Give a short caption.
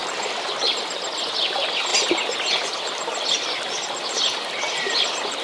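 Mountain stream flowing over rocks: a steady splashing, bubbling water sound with no break. Small birds chirp faintly now and then over it.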